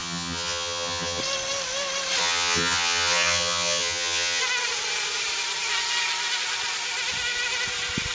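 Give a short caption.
Small model aircraft engine buzzing.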